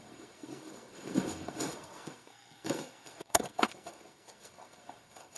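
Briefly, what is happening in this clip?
Workbench handling noises from fitting a sheet-steel ammo can over ceramic fiber blanket and working the blanket with a steel rule and utility knife: scattered sharp clicks and taps at uneven intervals, with soft rustling and scraping early on.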